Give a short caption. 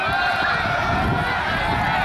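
Football crowd cheering and shouting as a play unfolds, many voices at once.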